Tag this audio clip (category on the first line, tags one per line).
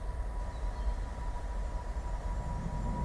Soundscapes > Nature
nature
soundscape